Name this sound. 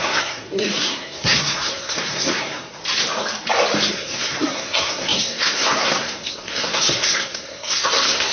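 footsteps in water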